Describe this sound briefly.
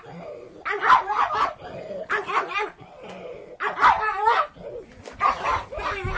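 A pug barking in repeated short bursts, about ten in all, while it tugs at and shakes a plastic bag in play.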